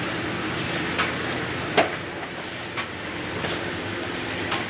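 Steady background hubbub of a crowded shop beside a road, with a few short clicks and knocks, like boxes being handled on the counter.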